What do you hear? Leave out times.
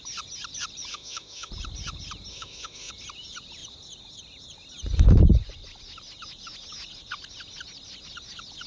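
Long-tailed shrike nestlings begging with rapid, repeated high calls.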